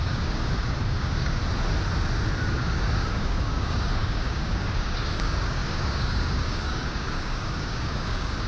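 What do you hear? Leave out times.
Loud, steady rush of wind across a hang glider's camera microphone in flight, unbroken and heaviest in the low end.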